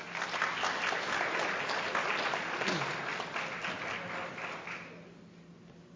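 Audience applauding, the clapping starting just after the start and dying away about five seconds in.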